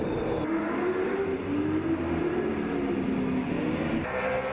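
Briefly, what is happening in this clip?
After a short silence, V8 Supercar race cars' V8 engines at racing speed on the circuit, the engine note repeatedly rising and falling as the cars accelerate, lift and pass.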